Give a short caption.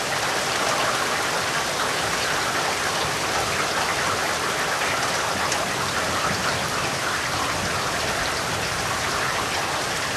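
Heavy rain falling steadily: a dense, even hiss with no thunder.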